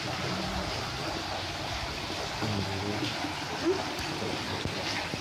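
Steady rush of a shallow stream running over a rocky bed.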